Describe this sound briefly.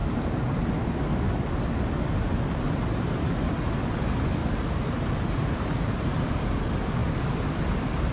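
Rushing water of a mountain stream and cascade, a steady rush.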